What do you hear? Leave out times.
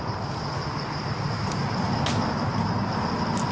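A steady, high-pitched insect drone, with five sharp clicks scattered through it.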